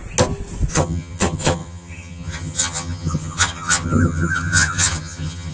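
A series of sharp clicks and knocks, some with a short metallic ring, from hand-tool work under the fuel tank of a Yamaha RX100 motorcycle. Around the middle a bird chirps a quick run of short rising notes.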